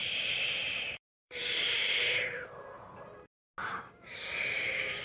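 A person making snoring noises for a sleeping character: three long, breathy, hissing snores with short silences between them.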